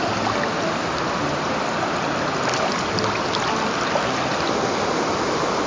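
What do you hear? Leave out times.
A fast mountain river rushing steadily, its current running high with the water just starting to recede after a rise.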